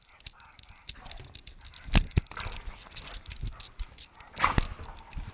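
A webcam's microphone on a dog's collar rubbing and knocking as the dog moves, with scattered sharp clicks and scrapes over a steady rustle.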